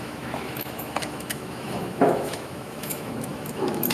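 Metal hex key and bolts clicking and clinking as bolts are turned into a wooden furniture frame, with scattered sharp ticks and a louder clunk about two seconds in.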